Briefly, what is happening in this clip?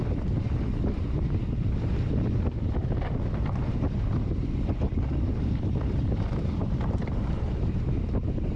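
Wind buffeting the microphone at downhill speed, over the rumble of mountain-bike tyres rolling on a dirt trail, with frequent short clicks and rattles from the bike.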